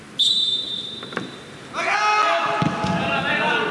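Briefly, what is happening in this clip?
Young players' voices shouting together.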